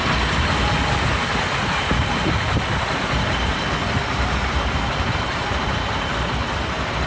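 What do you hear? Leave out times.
MAN TGS 32.360 concrete mixer truck's six-cylinder diesel engine idling steadily.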